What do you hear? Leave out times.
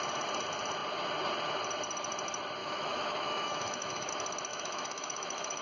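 A machine running steadily: a continuous hum and hiss with a faint steady tone.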